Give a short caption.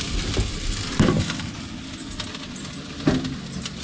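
Jerk chicken sizzling on a charcoal-fired drum grill: a steady sizzle with small crackles.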